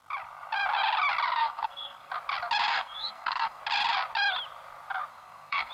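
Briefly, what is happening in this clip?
Common cranes calling.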